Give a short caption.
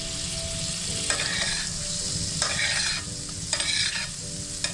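Butter sizzling on a hot iron griddle plate on a wood-burning stove.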